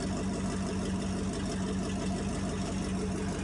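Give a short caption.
Freshly rebuilt Mercruiser 350 small-block 5.7-litre V8 inboard engine of a sterndrive speed boat, running steadily at idle out of the water, fed cooling water by a hose.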